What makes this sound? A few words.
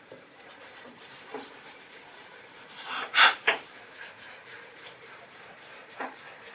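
pastel on paper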